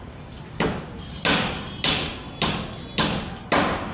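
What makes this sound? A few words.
knocking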